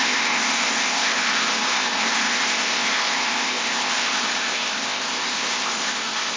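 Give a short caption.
MIG welder's arc laying one continuous bead around the joint of a press-fit steel socket: a steady hiss with a faint low hum underneath.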